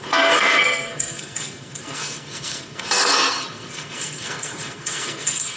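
Steel tractor parts and bolts clanking and clinking as they are handled on a workbench, with two loud clanks that ring briefly, about a third of a second in and about three seconds in, and lighter rattling and scraping between.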